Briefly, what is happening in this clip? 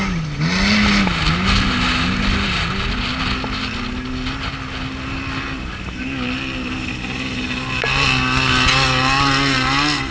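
Off-road race vehicle engine running under changing throttle.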